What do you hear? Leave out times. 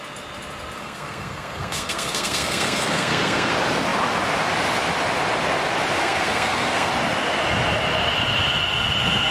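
Passenger train passing through the station at speed.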